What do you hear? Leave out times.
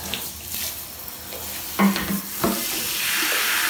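Water from a handheld shower head running and spraying onto a bathtub floor by the drain.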